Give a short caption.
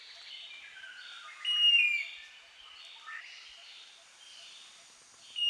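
Silver-breasted broadbill calling.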